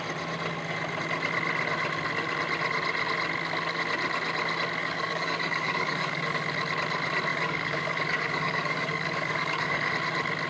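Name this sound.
machine tool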